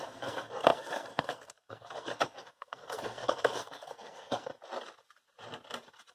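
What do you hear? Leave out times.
Cardboard box and paper insert of a piston ring set being opened by hand: irregular rustling and scraping of cardboard in several short spells, with brief pauses between them.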